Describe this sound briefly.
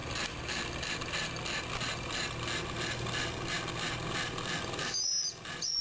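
Wilesco toy steam traction engine under steam.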